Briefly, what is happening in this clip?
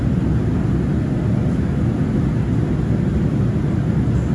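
Steady low cabin rumble of a Boeing 787-9 in flight, its GE GEnx-1B engines running and air rushing past the fuselage, heard from a window seat beside the engine.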